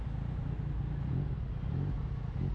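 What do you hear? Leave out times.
2021 Yamaha MT-09's 890 cc inline-three engine running through an Akrapovic exhaust while the bike is ridden.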